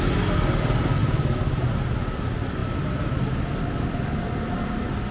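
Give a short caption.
City road traffic: a steady rumble of passing motor vehicles.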